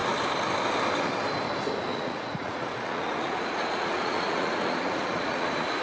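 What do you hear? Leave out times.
Siemens Charger diesel-electric locomotive of an Amtrak Pacific Surfliner running close by, its engine sound growing steadily louder.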